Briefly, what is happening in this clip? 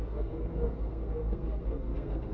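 Car engine and road noise heard from inside the cabin as the car pulls away and accelerates.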